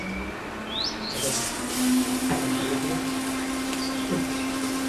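A turmeric-coated piece of fish sizzling as it starts frying in shallow oil in a pan on a clay wood-fired stove; the sizzle starts about one and a half seconds in and keeps going. A bird chirps once about a second in, and a steady low hum comes in about two seconds in.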